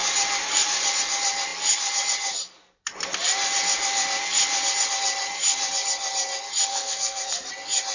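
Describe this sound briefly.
Starter motor cranking a 6.9 diesel V8 with its glow plugs out.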